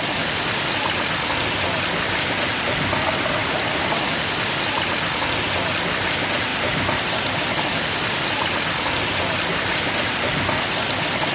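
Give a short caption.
Wastewater pouring steadily over the glass-fibre (GRP) spillway of an Anaconda FRL-200 dissolved air flotation unit, a constant splashing rush of water.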